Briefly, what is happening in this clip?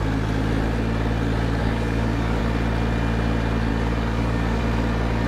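Mini-tractor engine pulling a two-furrow plough in high first gear.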